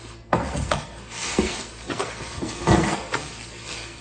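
Packaging being handled: plastic wrap rustling and cardboard boxes knocking as a pod box is lifted out of a shipping box. It starts about half a second in, with several short knocks, the loudest a little past the middle.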